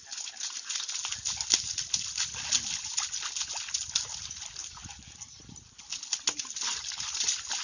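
Dogs play-wrestling in a shallow muddy puddle: repeated splashing and sloshing of paws in water and mud, with dog play sounds, and a low rumbling stretch through the first half.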